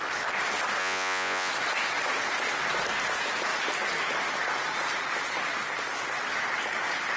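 Audience applauding in a hall, starting suddenly and holding steady.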